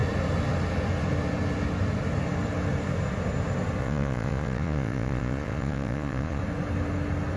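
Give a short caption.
New Holland CR10.90 combine harvester, its FPT Cursor 16 six-cylinder diesel, running steadily under load while harvesting: a continuous engine and threshing drone with a low hum, easing a little in loudness over the stretch.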